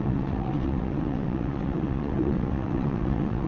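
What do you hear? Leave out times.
Running noise of a JR Hokkaido 789 series 1000 subseries limited express electric train at speed, heard from inside the carriage. A steady rumble of wheels on rail carries a low hum.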